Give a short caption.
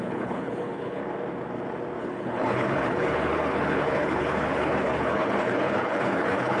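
Oster Power 1400W blender motor running under load, blending hot boiled cassava in its cooking water. Its pitch and loudness step up as the speed dial is turned higher.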